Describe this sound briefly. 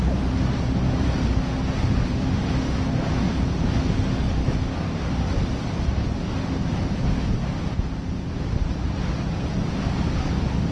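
Motorboat running at speed: a steady engine drone under rushing water from the wake and wind buffeting the microphone.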